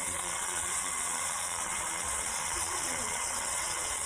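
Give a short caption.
Steady hiss of dental suction drawing air through the tubing of a cheek-retractor dry-field isolation system.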